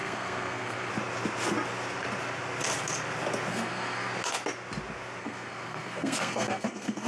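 Paper-wrapped ammunition packets being pulled out of a cut-open metal surplus ammo tin: scattered knocks and clicks of the packets against the tin, bunching into a quick run of knocks near the end, over a low steady hum.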